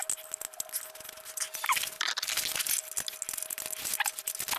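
Irregular metallic clicks and scrapes of hand tools and mounting brackets being worked under a motorcycle's engine while a sump guard is fitted, coming in short flurries, over a faint steady hum.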